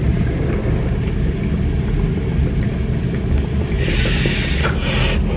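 Water bubbling in a small glass dab rig as a G Pen Connect vaporizer is hit through it: a steady low gurgle. Near the end, a breathy rush of air.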